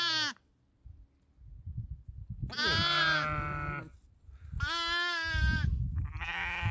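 Newborn lamb bleating: four high, wavering calls about a second each, with short gaps between them.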